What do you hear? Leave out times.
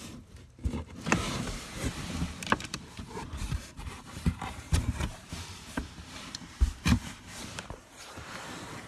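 Cardboard box flaps being pulled shut from inside the box, with scattered rustles, scrapes and soft knocks against the cardboard.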